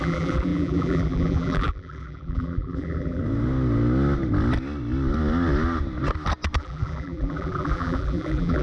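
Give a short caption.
Dirt bike engine revving up and down as the bike is ridden hard along a rough trail, its pitch rising and falling with the throttle.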